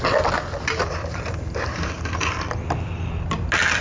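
Bubble wrap and plastic packaging crinkling and rustling as wrapped metal brackets are pulled out of a cardboard box, with irregular clicks and rattles. The loudest crackle comes near the end.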